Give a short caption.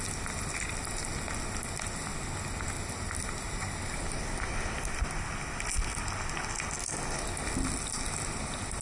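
Grapefruit halves being squeezed and crushed by hand: faint, wet squelching and crackling of the pulp as the juice is pressed out.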